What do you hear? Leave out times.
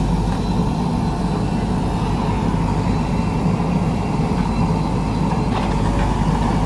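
JCB backhoe loader's diesel engine running steadily while its backhoe bucket breaks down a brick wall. A few sharp knocks and crashes of masonry break through.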